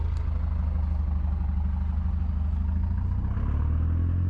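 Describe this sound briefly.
Off-road jeep engine running steadily at low revs.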